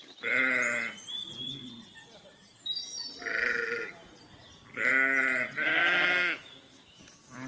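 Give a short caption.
A mixed flock of sheep and goats bleating.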